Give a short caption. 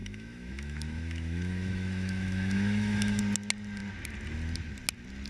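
Side-by-side UTV engine accelerating while driving on snow.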